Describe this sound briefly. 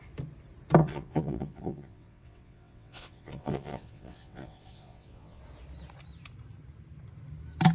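Scattered sharp knocks and taps in irregular clusters as crushed garlic is dropped from a wooden mortar into a plastic tub of water.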